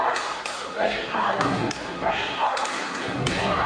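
Several heavy thuds of wrestlers' strikes and bodies hitting the ring in a gym hall, mixed with shouting voices.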